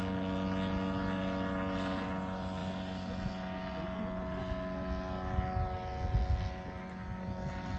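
Radio-control aerobatic model airplane's engine and propeller running at a steady pitch, slowly fading. Wind on the microphone becomes more noticeable near the end.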